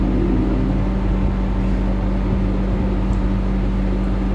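A steady low hum with a constant tone underneath, unchanging throughout.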